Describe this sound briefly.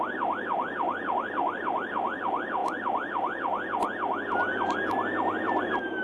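Police patrol car siren sounding over steady road noise.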